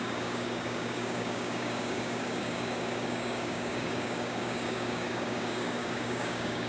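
Outdoor water-heating heat pump running steadily: an even low hum with the rush of its fan, as the unit heats the water passing through it.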